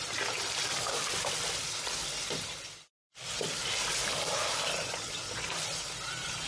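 Mutton masala sizzling as it fries in ghee in a cooking pot, with a spoon clicking against the pot a few times as it is stirred. The sound drops out completely for a moment about halfway through.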